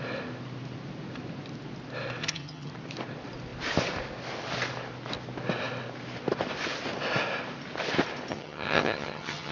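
A climber's heavy breathing at altitude, hard breaths in and out roughly once a second, coming quicker and stronger from about three and a half seconds in. A faint steady low hum runs underneath.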